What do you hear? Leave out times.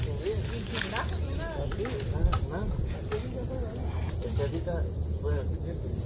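Wind rumbling on the microphone.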